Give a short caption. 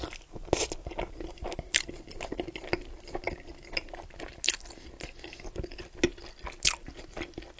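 Close-miked chewing and biting of chicken wings.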